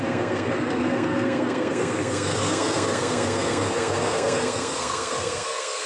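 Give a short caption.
Motorized scroll-bending machine running with a steady hum as it curls a flat steel bar into a scroll.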